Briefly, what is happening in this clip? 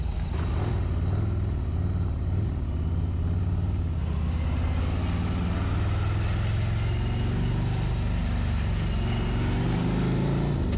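Harley-Davidson Street Glide's V-twin engine running steadily under way on a climb.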